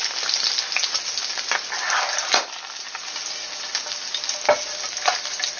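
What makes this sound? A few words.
frying pan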